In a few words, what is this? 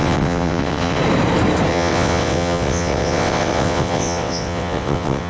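freight train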